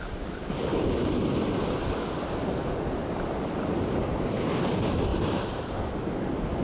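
Small surf breaking and washing up a sand beach, surging twice, with wind buffeting the microphone.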